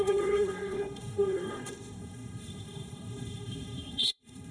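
Vehicle horn sounding twice over street traffic noise: one long blast of about a second, then a short one. Near the end a sharp click is followed by a brief dropout to silence.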